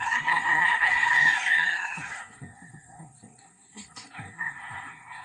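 Rooster crowing: one long call that falls in pitch at its end, then a second, fainter call about two seconds later.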